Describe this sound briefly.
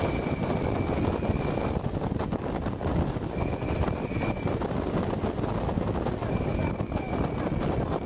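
Steady rush of wind and road noise from a bus driving along a road, its engine running underneath, picked up by a microphone outside at the front of the vehicle. A faint high whine comes and goes.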